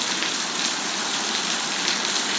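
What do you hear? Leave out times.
Thick karakka lehyam paste of jaggery and ghee cooking in a pan, giving a steady sizzling hiss with faint crackles.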